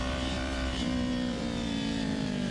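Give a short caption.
Kawasaki Ninja 400's parallel-twin engine heard from on board, its pitch climbing and falling again and again as the rider accelerates, shifts and slows for corners.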